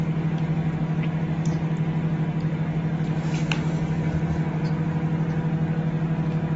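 A steady low mechanical hum with a regular pulsing, running through, with a few faint small clicks over it, the clearest about three seconds in.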